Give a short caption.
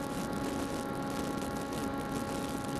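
Electric motor and propeller of a PopWing foam flying wing heard from its onboard camera in flight.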